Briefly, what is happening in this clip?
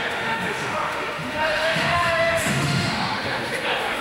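Balls bouncing on the hard floor of a large sports hall, mixed with many players' overlapping shouts and calls as they play.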